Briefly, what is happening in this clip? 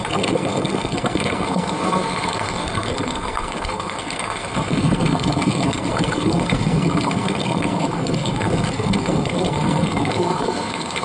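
Underwater sound of a scuba diver's breathing.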